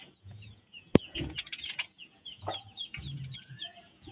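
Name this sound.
chicken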